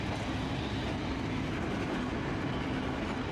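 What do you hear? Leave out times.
A freight train of oil tank wagons rolling past, steel wheels clattering over the rail joints.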